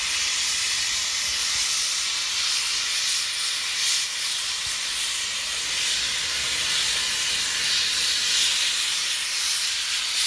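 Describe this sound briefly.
Steam locomotive No. 6201 Princess Elizabeth hissing loudly as steam blasts out at track level around its cylinders, swelling louder several times.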